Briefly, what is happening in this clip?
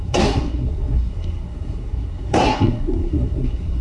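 Rattan sword striking a padded pell.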